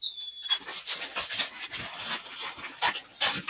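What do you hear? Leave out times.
Latex 260 modelling balloon rubbing and squeaking under the hands as it is twisted.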